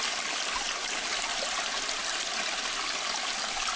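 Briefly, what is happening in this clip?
Steady rushing noise like running water, with faint scattered ticks.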